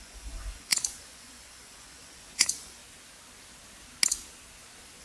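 Computer mouse clicking three times, about a second and a half apart. A brief low rumble comes just before the first click.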